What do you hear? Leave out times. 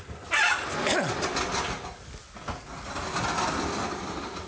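Large sliding chalkboard panels being pushed along their tracks in a frame: a long rolling, rumbling noise.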